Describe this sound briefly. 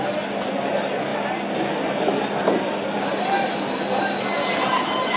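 Electric band saw (bone saw) running with a steady hum while pieces of silver carp are pushed through the blade, with a few sharp knocks from fish pieces on the steel table.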